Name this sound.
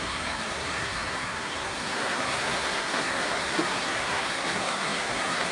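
stream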